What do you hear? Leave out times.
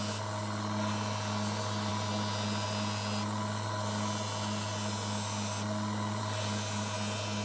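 Bench grinder's electric motor running steadily with a strong hum, spinning a rubber-faced wheel while a small knife blade is held against it for sharpening.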